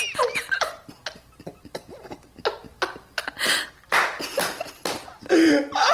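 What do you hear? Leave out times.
A dog vocalizing as if answering back.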